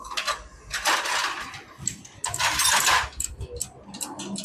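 Metal hand tools and small hardware clinking and scraping against each other: two longer scraping bursts, about one second and about two and a half seconds in, with light clicks between.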